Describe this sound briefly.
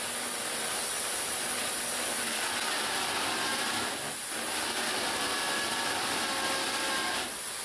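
Total TG105136 550 W electric impact drill hammer-drilling into a masonry wall with a 16 mm masonry bit, running loud and steady.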